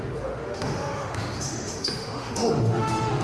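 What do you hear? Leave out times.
A basketball bouncing on a hardwood gym court during play, with sharp thuds and short high squeaks, under constant voices of players and onlookers echoing in a large hall.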